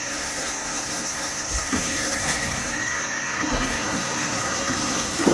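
Water hissing steadily as a valve is slowly opened and flow returns into a whole-house water filter housing, refilling the line after the cartridge change and pressure release.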